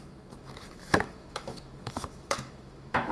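Tarot cards being handled and drawn from the deck: a few short, sharp card flicks and snaps, the loudest a little under one and a half seconds in and about two and a half seconds in.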